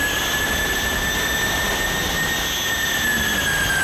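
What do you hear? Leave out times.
Rolls-Royce Derwent Mk 8 turbojet running, a loud rush of jet exhaust with a turbine whine that slides slowly up in pitch and back down.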